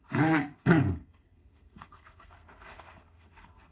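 A man makes two short throat sounds, one right after the other. This is followed by faint rustling and scraping of a small cardboard box being pried open.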